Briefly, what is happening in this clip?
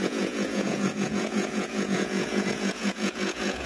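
Husqvarna two-stroke chainsaw starting abruptly and running, revving up and down.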